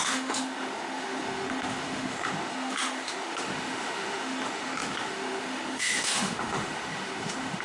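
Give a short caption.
Hammer striking the steel rivets on a cooler motor's end cover to set them: a handful of sharp metallic knocks spread out.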